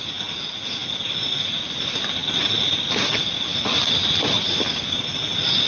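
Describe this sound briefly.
Night insects, likely crickets, trilling steadily at two high pitches. Under them are rustling and handling noises from a paper package and bag.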